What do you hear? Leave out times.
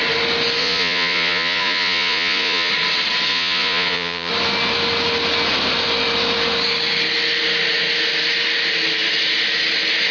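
Steady machinery noise: an even, loud hiss with a few steady hums running underneath, unchanging in level.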